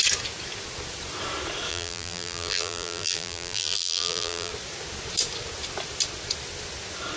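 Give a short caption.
Small die-cast toy cars being picked up and set down on a hard floor: scattered sharp clicks and taps.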